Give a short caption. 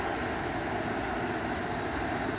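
Antonov An-124's jet engines running as it taxis.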